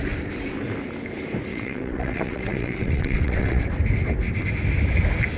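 Wind buffeting the microphone over a small boat drifting on choppy sea, a steady low rumble with a few faint ticks.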